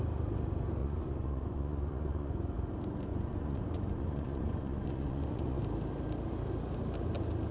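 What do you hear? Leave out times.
Honda BeAT scooter riding along at a steady pace, its small single-cylinder engine running under a steady rush of road and wind noise.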